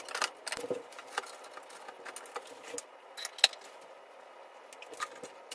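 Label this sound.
furniture assembly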